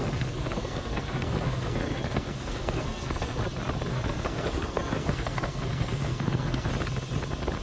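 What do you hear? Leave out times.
Wind buffeting the microphone over a steady, low engine rumble, unchanging throughout.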